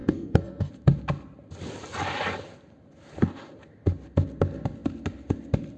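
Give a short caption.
Hands crumbling, rubbing and pressing damp, gritty cement crumbs in a bucket.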